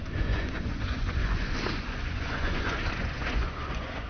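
Mountain bike descending a dirt enduro trail at speed: a steady rush of tyre and wind noise with scattered sharp knocks and rattles from the bike over the bumps.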